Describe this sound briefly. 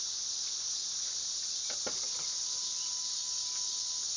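1991 GMC Sierra K1500's 350 small-block V8 with a mild cam, heard through true dual exhaust without glasspacks.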